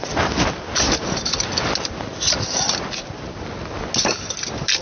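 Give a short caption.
Hands turning a new spin-on oil filter onto a tractor engine: irregular rustling and scraping with a few sharp clicks.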